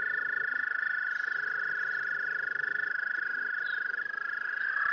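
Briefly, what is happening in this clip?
Chorus of American toads giving their long, high breeding trills, several overlapping so the sound never breaks.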